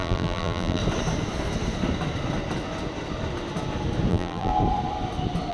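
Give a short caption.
Keikyu electric trains passing through a level crossing at speed.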